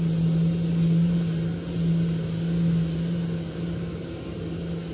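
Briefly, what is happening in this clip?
An engine running steadily, a constant low hum with no change in speed.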